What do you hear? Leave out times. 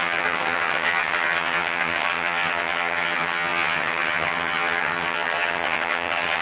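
Audience applauding steadily after a figure skating performance, with a few faint voices calling out in the crowd.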